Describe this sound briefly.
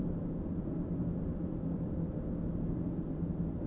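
Steady flight-deck noise of an Airbus A220-300 on short final approach: an even rush of airflow with a low, steady hum underneath.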